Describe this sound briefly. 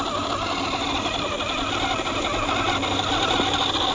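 RC crawler's 13-turn Holmes Hobbies Crawlmaster Sport 540 brushed electric motor and gear train whining as it crawls, the pitch rising and falling with the throttle.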